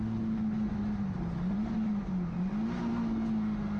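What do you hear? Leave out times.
Citroen Saxo race car's 1.4-litre four-cylinder engine heard from inside the stripped cabin, running hard at high revs, its pitch dipping and jumping again at gear changes several times.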